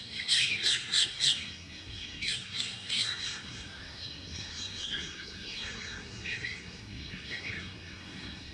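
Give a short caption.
Many birds chirping and twittering together in a morning chorus: a dense run of quick high chirps.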